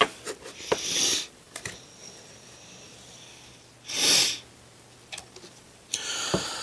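Pokémon trading cards being handled: quiet taps and slides of card stock as a stack is moved and set down, a sniff about four seconds in, then more faint card rustling near the end.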